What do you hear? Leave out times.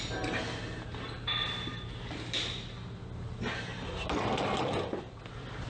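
Metal clinks and clanks from a plate-loaded iso-lateral row machine with bumper plates, as rows are pulled: several separate knocks.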